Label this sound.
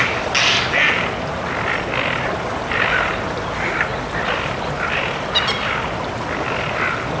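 duck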